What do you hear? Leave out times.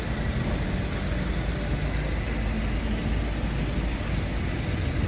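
City street ambience.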